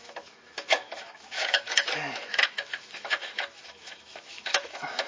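Wrench working the nuts of a connecting-rod bearing cap on a Detroit Diesel 8V92 to pull the cap off: irregular metallic clicks and clinks of the tool and the loosening cap.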